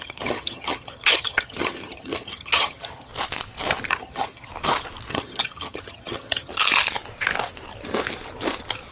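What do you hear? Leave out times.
Fried papad (papadum) being bitten and chewed close to the microphone: a run of sharp, crisp crunches.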